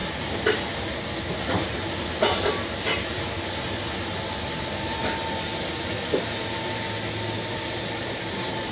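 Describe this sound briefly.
TIG (argon) welding of a small steel pipe: a steady hiss from the arc and the argon shielding gas. A few sharp knocks stand out.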